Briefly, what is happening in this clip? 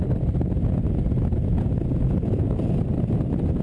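Wind rushing over the microphone of a motorcycle cruising at road speed, with the Indian motorcycle's V-twin engine running steadily beneath it as a low, even rumble.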